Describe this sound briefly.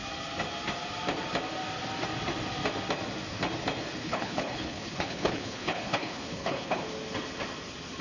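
Nishitetsu electric train pulling away and gathering speed.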